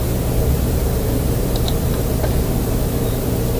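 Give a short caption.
Steady low hum and hiss of the recording background.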